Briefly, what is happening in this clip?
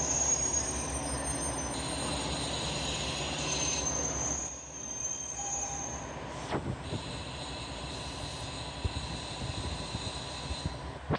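KiHa 47 diesel railcars pulling slowly into a station, the diesel engine and wheels running under a steady rumble.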